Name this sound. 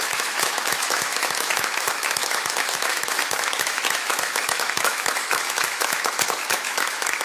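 applause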